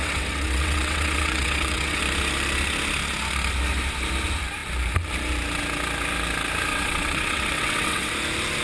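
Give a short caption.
Go-kart engine running at speed, heard from onboard, its pitch rising and falling with the throttle through the corners and dipping briefly a few times. A heavy low rumble runs under it.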